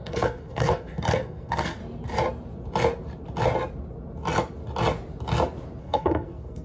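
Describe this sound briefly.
Kitchen knife chopping celery on a wooden cutting board.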